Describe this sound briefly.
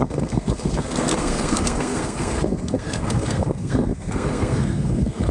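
Wind buffeting the microphone of a camera on a fast downhill mountain bike, over the crunch of knobby tyres on loose gravel and dirt, with many small clicks and knocks from the bike over the rough surface.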